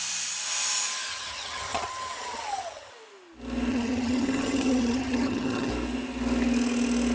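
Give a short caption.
A sequence of woodshop power tools.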